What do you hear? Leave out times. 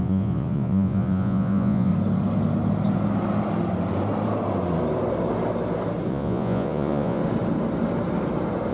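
Road traffic with bus and car engines running, in three clips joined by abrupt cuts.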